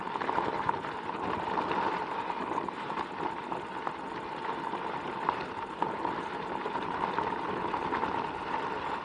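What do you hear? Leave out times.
Onewheel XR's tire rolling over loose gravel: a continuous crunchy crackle of small stones, with the hub motor's steady whine underneath.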